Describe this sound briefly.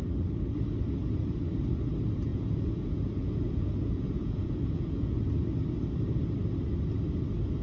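Steady low rumble of a Boeing 737-700 in flight, heard inside the passenger cabin near the front: airflow and CFM56-7 engine noise.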